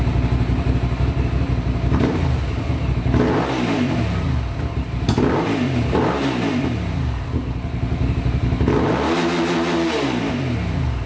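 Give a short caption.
2012 Hyosung GT650R's 650cc V-twin engine running through a custom exhaust, revved up and back down with the throttle several times. Between revs it idles steadily.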